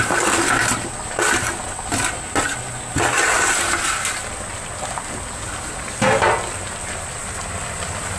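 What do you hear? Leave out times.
Chopped vegetable pieces being pushed by hand off a metal plate into a metal kadai: a quick run of knocks and clatters as they drop onto the pan.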